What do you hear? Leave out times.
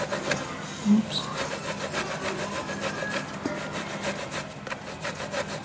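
Ube-flavoured rice flour dough for puto bumbong being rubbed against a metal box grater into a stainless steel bowl: fairly faint, rapid, repeated rasping strokes.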